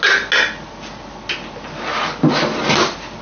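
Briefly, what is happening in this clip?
Paperboard packaging of an Apple Watch sport band being opened and handled: irregular rustling and sliding of card with scattered sharp taps and knocks.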